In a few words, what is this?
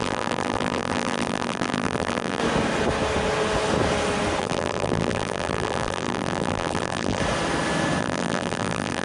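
fire truck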